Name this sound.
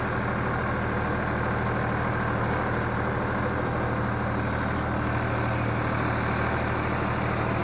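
tractor engine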